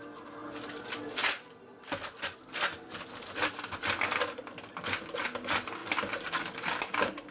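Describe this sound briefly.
Plastic ice cube tray being twisted, the frozen cubes cracking loose in a rapid, irregular run of sharp clicks and cracks.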